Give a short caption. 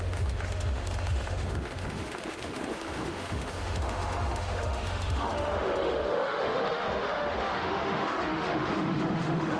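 Sukhoi Su-57 twin-engine fighter jet flying an aerobatic display, with loud continuous jet noise.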